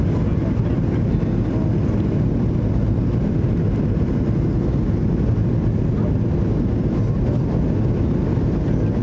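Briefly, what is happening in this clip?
Steady cabin noise inside a Boeing 737-800 on final approach with flaps extended: a deep, even rumble of its CFM56 engines and the airflow over the wing and fuselage.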